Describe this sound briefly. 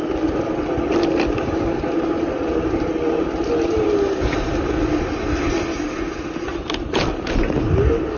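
A bicycle rolling along a concrete path with a steady rolling hum. A few sharp knocks and rattles come as it goes over bumps and joints in the pavement.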